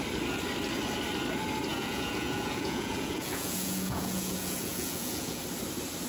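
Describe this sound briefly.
Steady mechanical noise of milking-parlour machinery running.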